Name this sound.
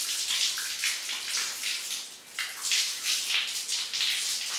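running water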